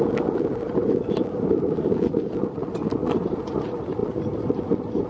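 Sightseeing boat underway: a steady rumble of engine and water noise, with wind buffeting the microphone.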